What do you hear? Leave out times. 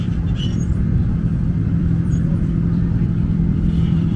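A steady low engine hum with an even pitch, over a low rumble.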